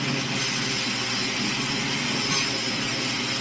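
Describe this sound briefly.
Handheld power grinder shaping a Mustang's rear bumper around the exhaust tip.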